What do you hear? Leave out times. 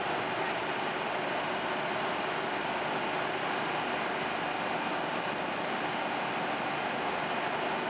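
Diesel railcar idling steadily while standing at the platform, a constant engine and equipment hum.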